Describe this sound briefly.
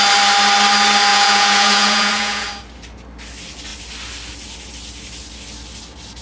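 DeWalt random orbital sander spinning up with a quick rising whine.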